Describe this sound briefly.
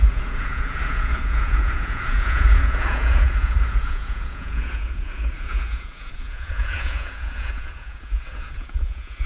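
Wind buffeting the microphone of a camera worn by a snowboarder riding downhill, a heavy rumble with the hiss of the board sliding over packed snow.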